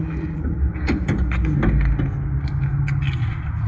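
Rear cargo door of a Ford Transit 250 van being unlatched and swung open: a few light clicks over a steady low rumble.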